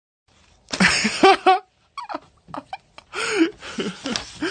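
Domestic cat vocalizing: a quick string of short calls about a second in, then several meows that rise and fall in pitch.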